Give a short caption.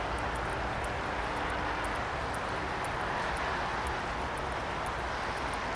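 Steady rumble of distant vehicles, swelling several times as something passes, with a faint humming tone during the louder swells.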